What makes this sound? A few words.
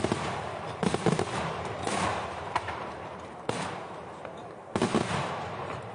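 fireworks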